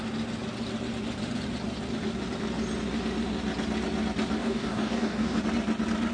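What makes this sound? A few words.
truck engine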